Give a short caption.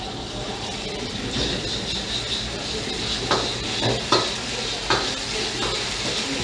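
Garlic and oyster sauce sizzling in a little oil in a wok while a long metal ladle stirs them.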